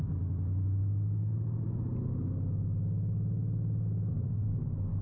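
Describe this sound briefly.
Ford Mustang GT's 5.0 V8 with a loud dump exhaust, heard from inside the cabin, running at a steady low engine speed with a deep drone.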